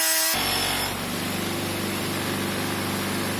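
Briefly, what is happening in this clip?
Bench grinder motor running with a buffing wheel, a brass bell pressed against the wheel and rubbing on it as it is polished.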